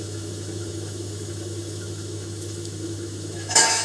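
Spice paste frying quietly in a kadai over a steady low hum. About three and a half seconds in, there is a short, sharp clatter.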